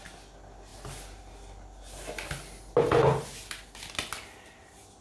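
Comic books and their box being handled: faint rustling and light taps, with one louder knock about three seconds in.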